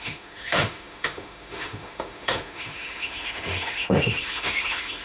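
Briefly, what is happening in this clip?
Motorcycle tire being worked off its rim on a manual tire changer.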